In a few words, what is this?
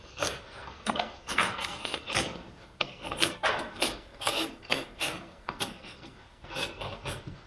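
paint scraping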